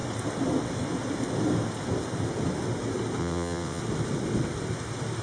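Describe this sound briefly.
Rain falling steadily through a thunderstorm, with rolling thunder.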